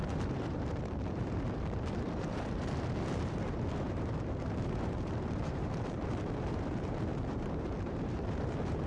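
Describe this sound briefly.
Wind buffeting the camera microphone: a loud, steady rushing noise, heaviest in the low end.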